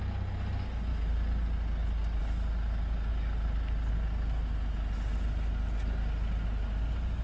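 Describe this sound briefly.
A vehicle engine running as a low, steady rumble.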